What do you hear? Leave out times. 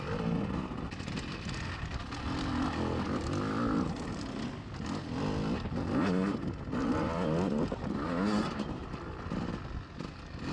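Off-road vehicle engine running under way, revving up and down repeatedly as the throttle opens and closes.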